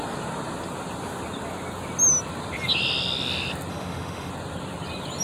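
Wild birds calling: a few short high chirps and a buzzy call about a second long near the middle, over a steady low background noise.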